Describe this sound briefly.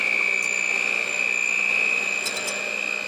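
Handheld electric mixer whipping cream in a stainless steel bowl.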